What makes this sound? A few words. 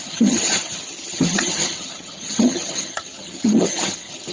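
machete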